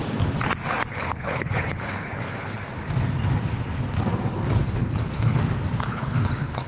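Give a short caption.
Volleyball play in a large echoing sports hall.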